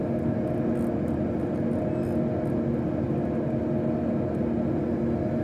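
Steady drone with a few constant low hums in a Boeing 737-800 flight simulator's cockpit: the simulated jet engine and airflow noise of the climb at climb thrust, played over the simulator's sound system.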